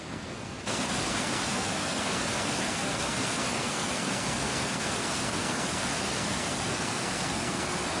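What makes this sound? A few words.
river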